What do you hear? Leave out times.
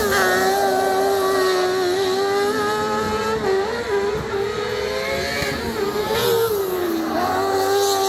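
Rallycross race car engines running hard at high revs, the pitch holding high with a few brief dips and recoveries as the drivers lift and change gear.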